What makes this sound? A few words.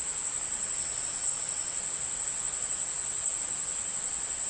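high-pitched tone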